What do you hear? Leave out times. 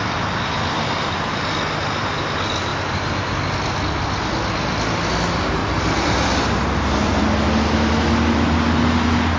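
Jet engines of a United Airlines wide-body airliner rumbling as it rolls out on the runway after landing.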